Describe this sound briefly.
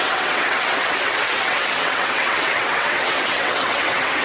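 An audience applauding.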